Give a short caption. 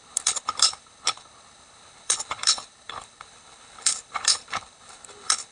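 Empty metal caulking gun worked by hand, its trigger and pull-back plunger rod giving sharp metallic clicks.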